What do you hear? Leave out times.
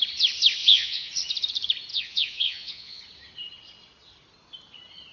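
Birdsong.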